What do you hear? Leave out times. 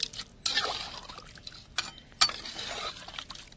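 A metal spatula stirs watery mutton curry in a handi cooking pot: wet scraping strokes with sloshing gravy, broken by sharp clinks of the spatula against the pot.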